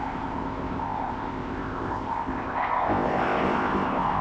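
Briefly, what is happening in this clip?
Road traffic on a city street: a steady hum of cars.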